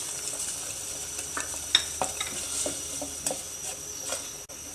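Spoon stirring tomato-paste sauce in a metal pot, with irregular clicks and scrapes against the pot; the sharpest knock comes about two seconds in. Under it is a steady sizzle of the sauce cooking in hot oil.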